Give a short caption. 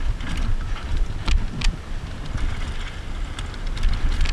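Mountain bike descending a fast dirt trail, with wind rumbling on the microphone, tyres on dirt, and the bike clattering over rough ground in several sharp knocks.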